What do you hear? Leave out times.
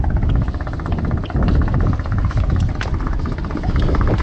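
A boat's engine running with a steady low rumble, with men's voices faintly talking now and then.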